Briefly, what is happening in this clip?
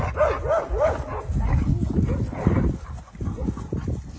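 Several dogs yipping and barking in short runs of quick yelps as they jostle and play together.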